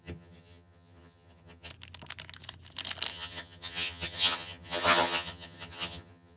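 Hockey card pack wrapper torn open by hand, with crinkling and tearing that starts about one and a half seconds in and lasts about four seconds, loudest in a few sharp rips near the middle.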